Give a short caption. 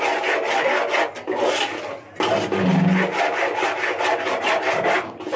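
A utensil scraping and stirring thick masala paste around a metal pot, in repeated rasping strokes with short pauses, as the spice paste is fried.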